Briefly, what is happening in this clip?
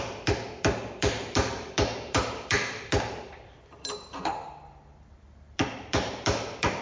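Hammer blows on a Bridgeport milling machine spindle from above, driving it down out of the head.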